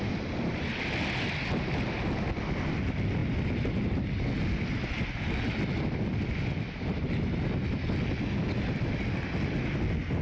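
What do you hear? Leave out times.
Steady wind buffeting the microphone, with small waves washing in over a pebble shore in a few swells of hiss.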